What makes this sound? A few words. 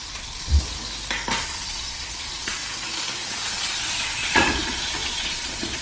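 frying fish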